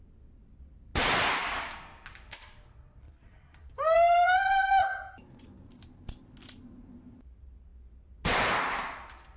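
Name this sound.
rifle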